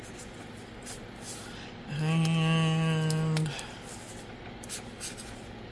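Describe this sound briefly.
Marker tip stroking across paper, faint light scratching as a name is written.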